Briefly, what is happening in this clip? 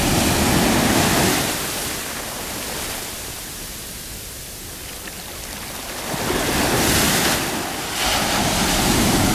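Ocean surf breaking and washing up the sand.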